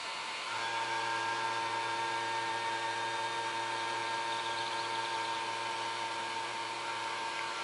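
Car AC vacuum pump running steadily. About half a second in, its sound settles into a hum with a clear pitch as the manifold gauge valves are opened and it starts pulling a vacuum on the AC system.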